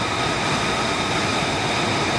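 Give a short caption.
F-35 Lightning II's F135 turbofan running steadily: a jet whine of several high, level tones over a rushing hiss.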